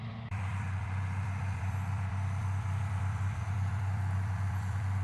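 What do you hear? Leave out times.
Steady low drone of harvest machinery diesel engines, a tractor hauling a grain wagon and a John Deere combine harvesting corn.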